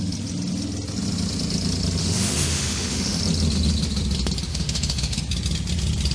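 Vehicle engine and road noise heard from inside the moving vehicle's cabin: a steady low rumble, with a higher hiss joining about two and a half seconds in.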